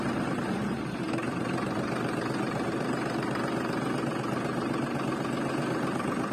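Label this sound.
cricket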